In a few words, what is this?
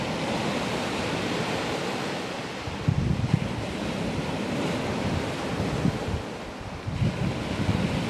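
ocean waves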